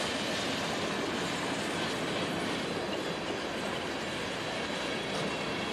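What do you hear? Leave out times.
Cars of a Norfolk Southern mixed freight train rolling past: a steady, loud noise of steel wheels on rail.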